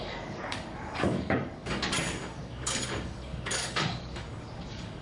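Hands working at a pickup's rear bumper and its parking-sensor wiring: a series of short knocks, clacks and scrapes, about five of them, over a steady low background.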